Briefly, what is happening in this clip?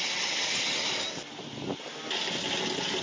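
Heavy construction machinery at work: continuous, loud engine and mechanical clatter that changes suddenly in level and tone several times.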